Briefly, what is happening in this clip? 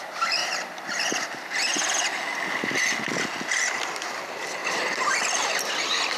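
Small electric motor of a Redcat Volcano 18 RC monster truck whining up and down in short spurts as it speeds up and slows, with scattered sharp ticks and clicks.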